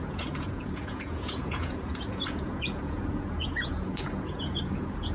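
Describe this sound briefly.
Ducklings and a chick calling with many short, high peeps scattered throughout as they feed on peas, with a few sharp clicks.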